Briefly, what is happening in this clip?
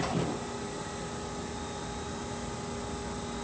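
Grundner automated panel storage gantry lifter moving a board over to the roller table and setting it down: a steady hum of drive motors with a few sharp clunks.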